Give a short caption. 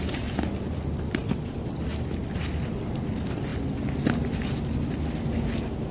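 Footsteps crunching through dry fallen leaves on a woodland path, walking at an even pace.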